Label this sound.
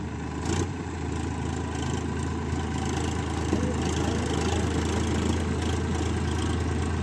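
tractor engine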